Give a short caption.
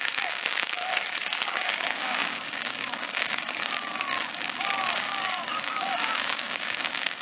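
Rain pattering close to the microphone, a dense steady crackle, with distant shouts and calls from players.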